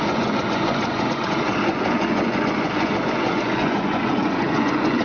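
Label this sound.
outboard motor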